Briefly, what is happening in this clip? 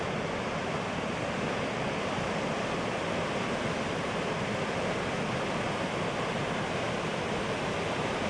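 The Dettifoss waterfall: a huge volume of water pouring over a wide rock edge into a canyon, making a loud, constant rushing noise that stays steady throughout.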